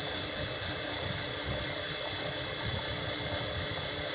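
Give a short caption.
Small drone motor spinning the rotor blades of a homemade plastic-bottle helicopter: a steady high-pitched whine with the whir of the blades.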